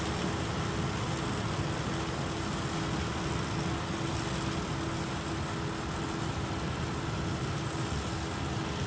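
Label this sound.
combine harvester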